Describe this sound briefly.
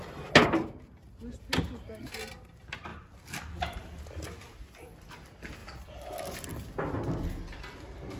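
Irregular sharp knocks and thuds.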